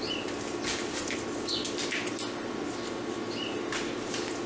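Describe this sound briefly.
Rustling and sharp irregular clicks from rose stems and leaves being handled and pushed into floral foam, over a steady low hum.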